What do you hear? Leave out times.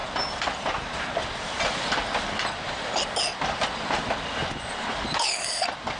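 Heritage passenger carriages rolling past on a curve, their wheels clicking over the rail joints over a steady rumble.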